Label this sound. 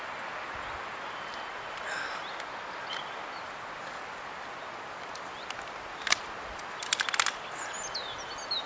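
wind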